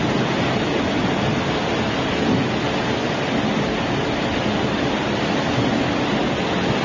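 Rotary drum potato washer running: a steady, unbroken rush of water and tumbling inside the mesh drum.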